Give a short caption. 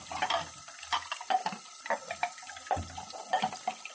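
Dishes and utensils clinking and clattering in a sink with water running, in irregular knocks of varying loudness.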